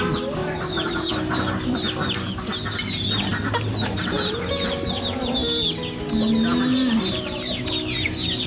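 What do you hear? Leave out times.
Chickens clucking and chirping.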